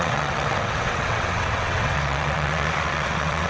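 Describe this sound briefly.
Kubota M6040SU tractor's diesel engine running steadily under load while its rear rotary tiller churns through dry soil.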